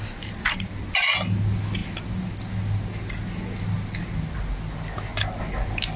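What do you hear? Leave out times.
Metal spoon clinking and scraping against a steel tray and bowl while spreading thick spice paste over whole fish.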